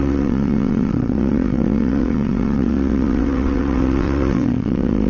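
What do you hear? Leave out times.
Yamaha Raptor 700R quad's single-cylinder four-stroke engine running under way, its note dipping and climbing again several times with the throttle.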